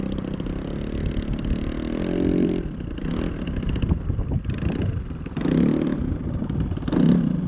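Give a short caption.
Unmuffled Saito FG-21 single-cylinder four-stroke petrol engine on a radio-controlled model Cub running at low throttle, with several brief bursts of throttle.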